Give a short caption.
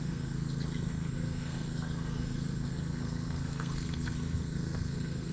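Steady low hum of a boat motor running.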